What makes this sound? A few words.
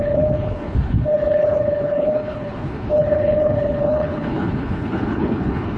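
train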